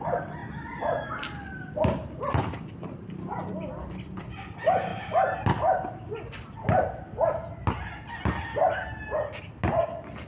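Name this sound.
basketball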